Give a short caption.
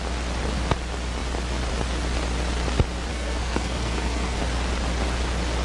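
Steady hiss and low hum of an old film soundtrack, broken by a few sharp clicks at irregular intervals.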